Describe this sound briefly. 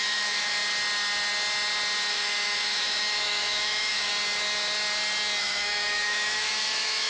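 Small two-stroke moped engine held at high revs during a burnout, the rear tyre spinning on tarmac: a steady, high-pitched buzz whose pitch wavers only slightly.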